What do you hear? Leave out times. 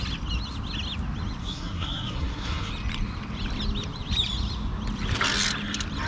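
Ducks calling and quacking on a pond.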